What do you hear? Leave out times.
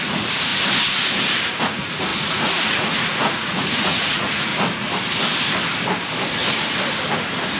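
Italian-built Mallet steam locomotive working hard upgrade.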